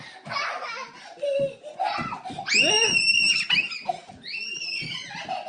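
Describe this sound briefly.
Young children laughing and squealing at play.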